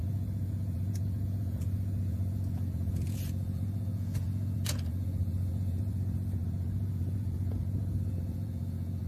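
Steady low drone of a fishing boat's engine running, with a couple of short clicks around the middle. The sound cuts out briefly near the end.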